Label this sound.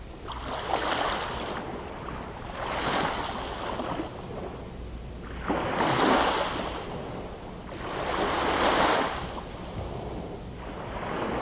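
sea waves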